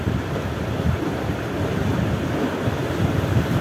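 Sea waves washing in on the shore, with wind buffeting the microphone.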